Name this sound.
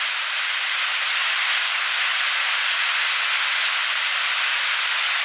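river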